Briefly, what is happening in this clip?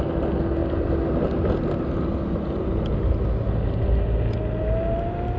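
Motor scooter on the move, its small engine running under steady wind and road noise.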